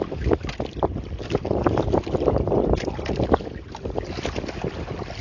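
Wind buffeting the microphone over choppy sea water around a small outrigger boat, with many short irregular knocks.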